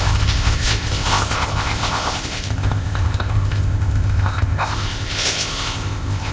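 Thin clear plastic sheeting crinkling and rustling as it is handled, an irregular crackle that slowly fades.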